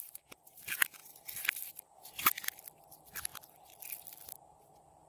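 Glossy pink slime being stretched and peeled off a plastic container by hand, giving irregular crisp sticky crackles and pops that stop about four seconds in.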